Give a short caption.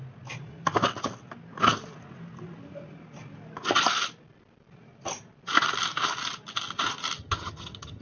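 Whole dry spices (coriander, cumin and fennel seeds, black peppercorns, cinnamon and cloves) being dropped and poured into an empty stainless steel mixer-grinder jar: a series of clicks and short rattles of seeds on steel.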